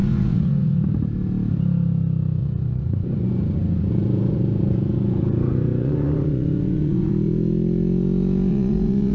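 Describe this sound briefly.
Kawasaki Vulcan S 649 cc parallel-twin engine through a Delkevic 550 mm slash aftermarket exhaust, ridden hard on a winding road.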